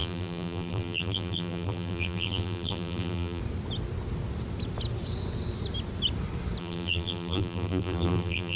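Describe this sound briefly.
Six-week-old chicks peeping, with many short, high chirps scattered throughout.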